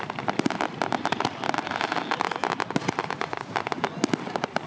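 Fireworks display: aerial shells bursting in a dense run of crackles and pops, with louder bangs scattered throughout.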